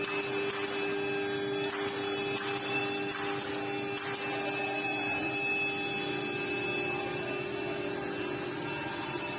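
Five-axis CNC router with a lathe axis machining a turning wooden workpiece: the spindle cutting steadily, a whine of several held tones over the hiss of the cut.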